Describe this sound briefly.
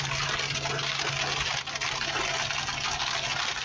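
Car engine and road noise heard from inside a moving vehicle: a steady low hum under a constant rush, with many small ticks and knocks.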